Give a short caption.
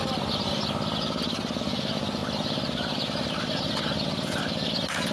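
Evening field ambience: crickets chirping steadily.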